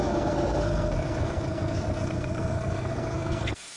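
Outboard boat motor idling steadily after a frosty night, left running while its frozen cooling-water pump thaws. The sound breaks off briefly near the end.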